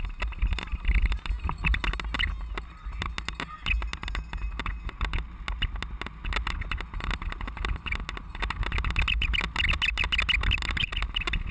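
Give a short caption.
Bicycle-mounted camera jolting over a rough dirt cyclocross course: continuous rattling and knocking from the bike and mount, with a low wind rumble on the microphone and tyres on dirt.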